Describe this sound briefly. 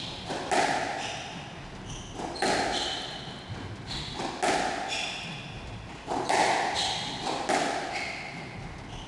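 Squash ball being hit back and forth in a rally.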